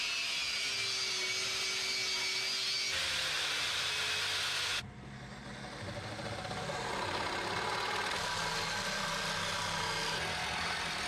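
Angle grinder running against the aluminium radiator, grinding paint off before welding, with a steady whine. About four and a half seconds in it gives way to a cordless reciprocating saw cutting aluminium, which runs on to the end.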